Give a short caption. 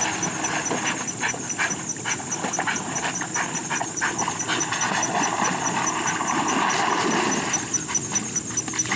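A German Wirehaired Pointer (Deutsch Drahthaar) panting hard in quick, even breaths while swimming in a pond.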